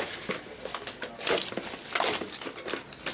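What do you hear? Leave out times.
Plastic wrapping of trading card packs being torn open and crinkled by hand, in a few sharp rustles.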